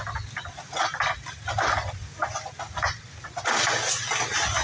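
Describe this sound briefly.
Irregular sharp cracking and scraping strokes of a long-pole palm sickle (egrek) hacking and pulling at oil palm fronds high in the crown, with rustling of the fronds.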